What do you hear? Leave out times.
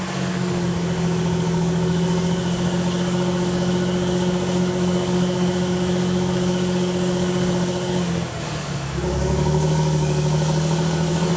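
Sonalika tractor's diesel engine running steadily.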